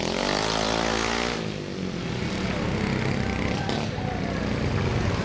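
Mini bike engines running hard in a race. One engine's note swings up and back down in the first second and a half, and after that several engines run together.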